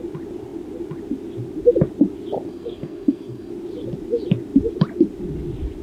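Greater sage-grouse males strutting: sharp popping sounds from the males' inflated air sacs, a pair about one and a half seconds in and a cluster about four and a half seconds in, over a steady low background hum.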